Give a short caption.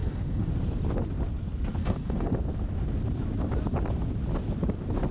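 Heavy wind buffeting the microphone over water rushing along the hull of a racing sailboat heeled over and sailing upwind. Short voices break through a few times.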